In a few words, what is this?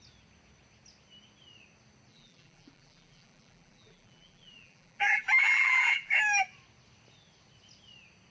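rooster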